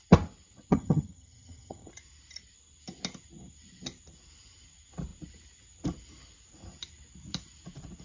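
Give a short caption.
Metal hammer blows on a steel front wheel hub.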